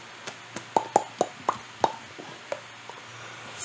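A run of short, soft, irregular clicks: one sharper click at the start, then about eight more spread over the next three seconds, over a faint low hum.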